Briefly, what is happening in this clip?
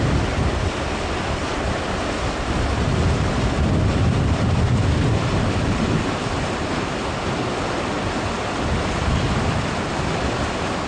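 Wind buffeting the microphone.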